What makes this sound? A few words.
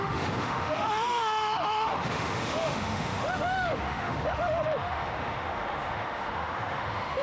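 rally car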